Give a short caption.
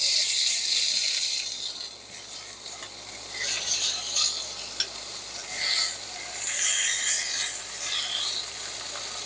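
Jerk-seasoned chicken thigh pieces hitting hot canola oil in a nonstick frying pan on medium-high heat.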